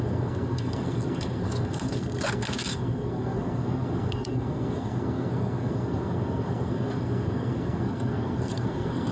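Steady low hum of a refrigerated meat display case, with a short cluster of sharp clicks and crinkles about one and a half to two and a half seconds in and another click a little later.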